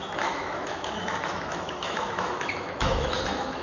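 Table tennis rally: the ball clicking off the paddles and bouncing on the table in a steady back-and-forth rhythm, a few knocks a second. A low thud comes about three seconds in.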